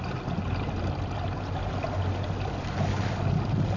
Utena, Lithuania, work of fountain
Utenos rajonas, Utenos apskritis, Lietuva, 21 July, 18:35